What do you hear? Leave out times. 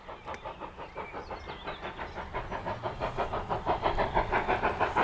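Steam locomotive approaching with a train.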